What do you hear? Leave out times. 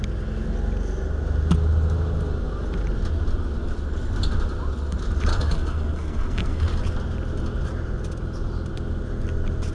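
Iveco Urbanway 12 city bus running while stopped.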